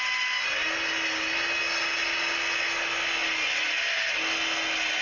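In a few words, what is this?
power saw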